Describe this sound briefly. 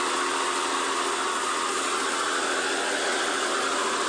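Semi-truck engine running steadily as the truck wades through deep floodwater, with the water churning and rushing along the side of the cab.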